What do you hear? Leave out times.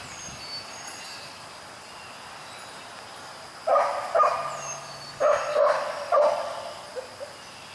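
A rabbit dog barking as it runs a rabbit's trail.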